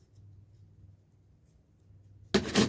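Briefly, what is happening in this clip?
A peeled onion grated on a flat metal hand grater.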